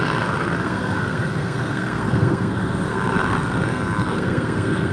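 Helicopter flying, a steady engine and rotor noise.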